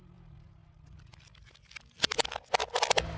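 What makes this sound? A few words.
plastic crushing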